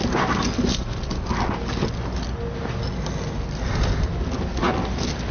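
Steel V-bar tire chain links clinking and jingling in short, irregular bursts as the chain is handled and fastened on the tire.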